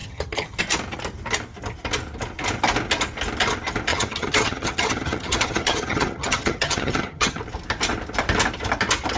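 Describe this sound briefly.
Hydraulic engine hoist (cherry picker) being pumped by hand to lift a V8 engine off its blown mount.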